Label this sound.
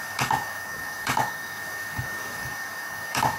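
computer mouse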